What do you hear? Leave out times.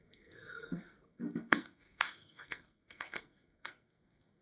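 Clear nano tape being worked between the fingers, its sticky surface crackling and clicking as it is pulled apart.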